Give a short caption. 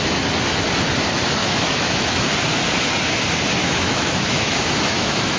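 Steady rushing roar of floodwater pouring through a dam's open spillway gates and churning below.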